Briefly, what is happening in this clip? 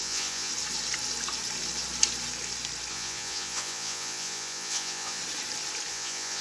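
Onions and raw chicken frying in oil in a large metal pot, a steady sizzle.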